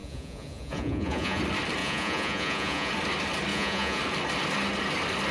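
Anchor chain rattling steadily over the anchor windlass and through the chain pipe in the deck, starting suddenly about half a second in. A lower steady engine hum runs beneath it.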